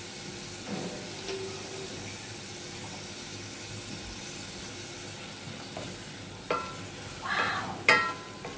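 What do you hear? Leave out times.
Wooden spoon stirring diced celery sautéing in butter in a stainless steel saucepan: a faint steady sizzle with irregular knocks of the spoon against the pot that ring briefly.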